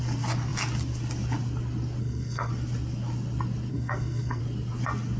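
A few sharp, light taps and clicks of kitchenware as a salad is put together, about five of them spread over the second half, over a steady low hum.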